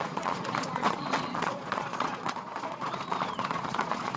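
A herd of horses walking on asphalt, many hooves clopping on the pavement in a dense, irregular clatter.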